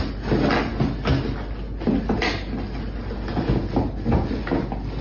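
Paper and small objects being handled on a wooden table: scattered rustles and light knocks, with one sharper click about two and a half seconds in.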